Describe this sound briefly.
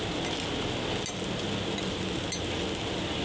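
Beef patties and bacon sizzling on a flat-top griddle, a steady frying hiss with scattered sharp clicks of a metal spatula against the plate.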